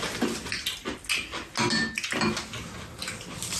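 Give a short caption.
Spoons and chopsticks clicking and scraping against ceramic bowls during a meal of bean-sprout egg soup, with short bouts of slurping and chewing between the clinks.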